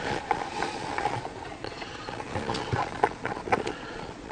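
Light taps and rustles of a cardboard retail box being handled as its inner tray is slid out of the outer sleeve: scattered faint clicks.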